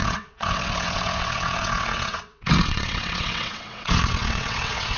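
Cordless Milwaukee impact wrench hammering on subframe bolts through a socket extension, spinning the hardware off. It runs in four bursts of about half a second to two seconds each, with brief breaks between them.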